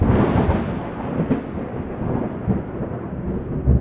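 A thunderclap breaks just after the start, then rolls on as a long rumble that slowly fades, with a second sharp crack about one and a half seconds in.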